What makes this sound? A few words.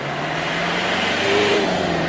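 road traffic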